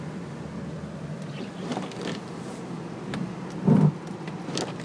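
Truck on Sno Trex tracks driving through snow, heard from inside the cab: a steady engine drone with several knocks and clunks, the loudest a heavy low thump about four seconds in.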